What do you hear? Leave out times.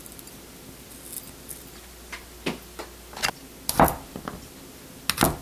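Chinese cleaver chopping an onion on a wooden cutting board.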